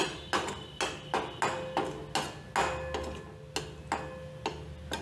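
Metal spatula knocking and scraping against a stainless steel kadhai while a wet mint-coriander masala is stirred, about three clinks a second with a faint metallic ring.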